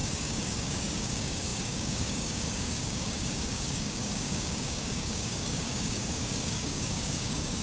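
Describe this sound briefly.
Steady rush of stream water cascading over rocks and small falls.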